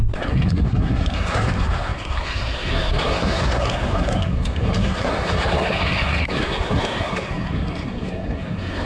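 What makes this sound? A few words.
wind and waves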